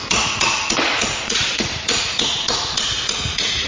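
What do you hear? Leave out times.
Hammer tapping a steel bolt back into a Bradley trailer coupling head, driving the locating pin out of the draw tube.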